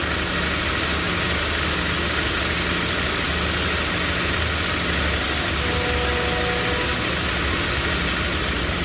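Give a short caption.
Steady drone of a diesel engine idling on a passenger train standing at the platform: a constant low hum under an even hiss.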